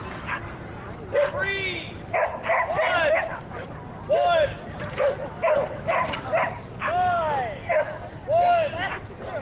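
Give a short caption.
A dog yipping and squealing over and over in short, high, arching calls.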